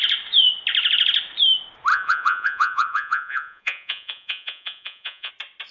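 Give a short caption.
Common myna calling.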